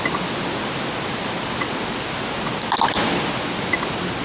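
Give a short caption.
Computer clicking.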